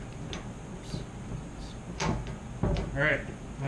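Metal clips of a crab pot harness knocking against the wire frame of the pot as they are hooked onto its corners: a few light clicks, then two sharper knocks a little past halfway.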